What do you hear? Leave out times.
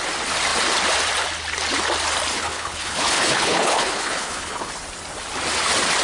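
Ocean waves washing in.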